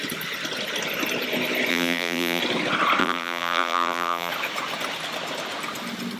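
Ride-on miniature railway train, a diesel-outline locomotive hauling a long rake of wagons, rolling past on steel rails: a rushing rumble of wheels that swells to its loudest about two and a half seconds in, then fades as the wagons go by.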